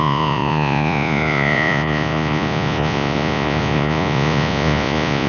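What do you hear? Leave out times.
Street traffic noise with a steady engine hum.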